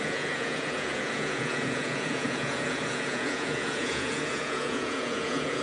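Electric hair dryer blowing steadily, with a faint, even motor whine over the rush of air.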